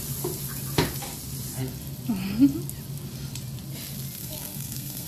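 Kobe beef sizzling on a teppanyaki iron griddle: a steady frying hiss. A sharp click comes about half a second in, and a short sliding sound comes about halfway.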